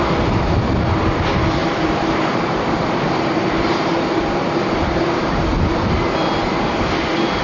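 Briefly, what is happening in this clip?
Airbus A350-900 jetliner's Rolls-Royce Trent XWB engines running as it rolls out on the runway after landing: a steady jet noise with a held hum and an uneven low rumble.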